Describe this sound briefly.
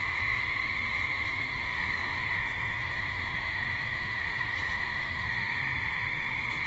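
Steady night chorus of calling animals: a continuous, even high drone with no breaks, faint throughout.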